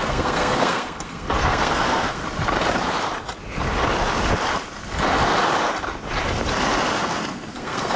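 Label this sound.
skis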